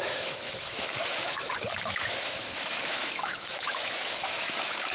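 Shallow river water splashing and sloshing as a plastic bag of black bread is held under and worked by hand, soaking it for groundbait. Many small splashes and crackles.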